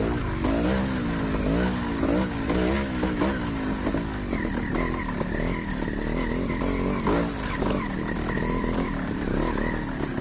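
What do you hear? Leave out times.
Trial motorcycle engine at low speed, the throttle blipped up and down again and again as the bike picks its way over loose rocks, with scattered knocks from the wheels and suspension hitting stones.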